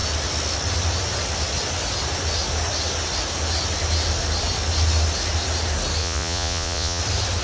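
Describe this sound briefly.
Shallow mountain stream running over rocks: a steady rushing with a low rumble underneath.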